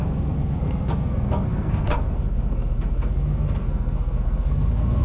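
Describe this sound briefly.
Square-body pickup plow truck's engine running under load while plowing snow.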